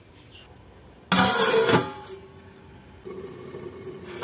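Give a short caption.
A wooden spatula stirs greens and eggs in a dark non-stick pan, with light knocks and scrapes against the pan.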